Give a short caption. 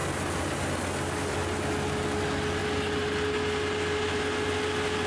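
Kubota ER447 combine harvester's diesel engine running steadily under load as it cuts and threshes rice, with thin machinery whines that come and go over the engine hum.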